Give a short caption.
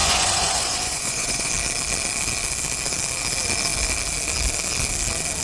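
Sportfishing boat under way: a steady engine rumble with the rush of the wake and sea.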